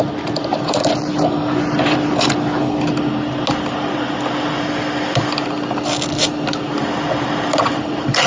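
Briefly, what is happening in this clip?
Cracked glass back panel of an iPhone 8 being pried and scraped off with a hobby blade.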